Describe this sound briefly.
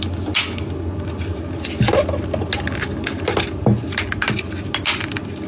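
Irregular small clicks and taps of plastic parts being handled and pressed together: a DJI Mini 4 Pro drone's top cover being fitted back onto its latches. A faint steady low hum runs underneath.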